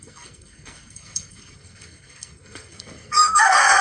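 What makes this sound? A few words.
rooster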